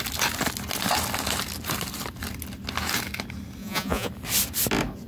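Small plastic Cheez-It snack bag crinkling as fingers tear it open, a rapid run of sharp crackles that stops about five seconds in.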